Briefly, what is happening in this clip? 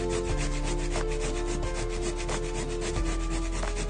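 A raw carrot being grated on a stainless steel grater, a steady run of rasping strokes as it is scraped against the metal teeth.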